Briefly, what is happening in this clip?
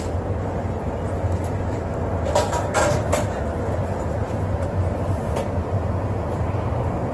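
A train passing on the line: a steady low rumble with sharp metallic clanks now and then as the wheels cross rail joints.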